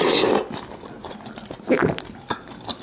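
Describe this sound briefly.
Close-miked eating sounds of a mouthful taken from a spoon: a soft swell as it goes in.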